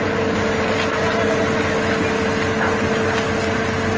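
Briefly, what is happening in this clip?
Bulldozer engine running steadily: a constant hum with a steady tone, and a few faint knocks.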